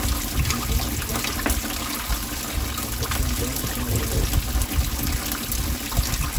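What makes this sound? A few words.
running water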